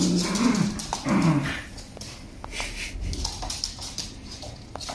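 Shiba Inu dog vocalizing: two short, low whining calls with wavering pitch in the first two seconds, followed by light scattered clicks of claws on the wooden floor.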